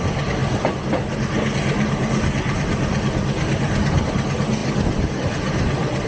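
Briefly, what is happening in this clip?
Passenger train hauled by an ALCo diesel locomotive, heard from a coach while running: wheels clattering over the rail joints under the steady note of the diesel engine.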